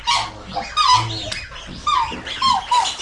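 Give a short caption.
Mixed poultry and waterfowl calling.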